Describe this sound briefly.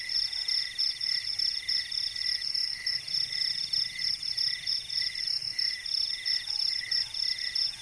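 A night chorus of crickets chirping steadily.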